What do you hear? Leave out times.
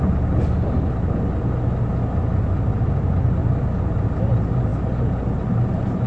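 Heard from inside the bus: the Isuzu Erga city bus's six-cylinder turbo-diesel engine running steadily with a low hum.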